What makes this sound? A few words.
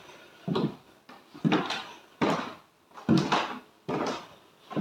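footsteps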